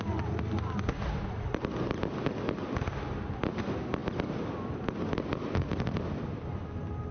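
Aerial fireworks going off in rapid succession: many sharp bangs and crackling pops, thickest from about two to six seconds in.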